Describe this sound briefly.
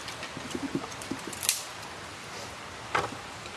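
Campfire of dry dead wood crackling and popping: irregular sharp snaps, a few much louder than the rest, over a steady hiss.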